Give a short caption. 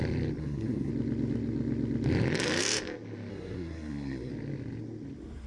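Ford F-150 fitted with a Borla ATAK stainless cat-back exhaust, heard at the tailpipe: a few faint clicks.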